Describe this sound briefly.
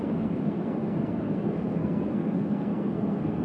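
Steady low mechanical drone, like machinery or an engine running.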